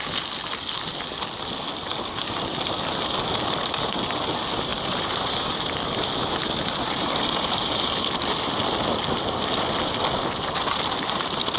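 Mountain bike rolling fast downhill over a loose dirt and gravel track: a steady crunching hiss of the tyres on the grit, with scattered clicks and rattles from stones and the bike itself.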